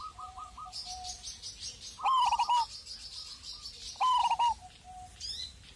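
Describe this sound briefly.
Zebra dove (perkutut) of the local pulanggeni type cooing over and over.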